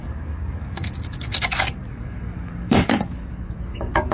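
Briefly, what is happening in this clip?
Sharp clicks and cracks of flaky rust and corroded steel plate being snapped and picked off a rusting boat hull by hand, in short clusters.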